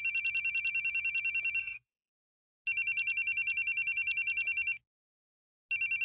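Phone ringing with a classic telephone-bell ringtone: a rapid trill in bursts of about two seconds, with about a second of silence between them, three rings in all. The ringing is an incoming call that goes unanswered.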